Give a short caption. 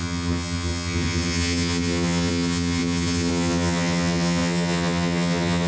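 Ocean surf breaking on a sandy beach.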